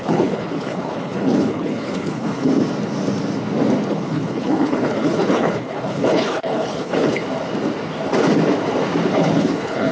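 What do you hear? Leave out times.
JR West 227 series electric multiple unit running at speed, heard from on board.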